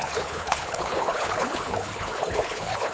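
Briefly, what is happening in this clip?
A small, shallow river flowing steadily, with an even rush and burble of running water.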